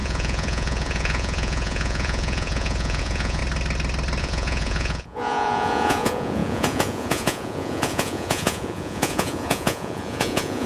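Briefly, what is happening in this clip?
Toy train running on plastic track with fast, even clicking and clattering of wheels and couplings.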